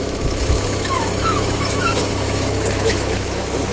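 Boat engine idling steadily at trolling speed, a low even hum, with a few faint short chirps in the middle.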